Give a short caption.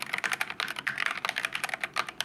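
Fast, continuous typing on a Tecware Phantom Elite full-size mechanical keyboard.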